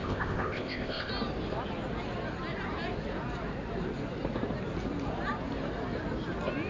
Neuss, Deutschland - museums island hombroich, langen founation, sky event
On the meadow in front of the Langen Foundation during the sky event of Otto Piene. The sound of people walking and talking while the event preparation - long helium filled plastic tubes lifted in the air swinging in the wind and the sound as a new tubes gots filled with helium. In beween distorton signals by mobile phones.
soundmap d - social ambiences, topographic field recordings and art spaces
Neuss, Germany